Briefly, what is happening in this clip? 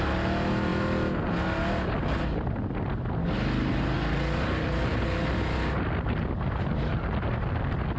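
Ford Outlaw figure-8 race car's engine at racing speed, heard from inside the cockpit. It runs hard, its pitch rising and falling again and again as the car speeds up and lifts off.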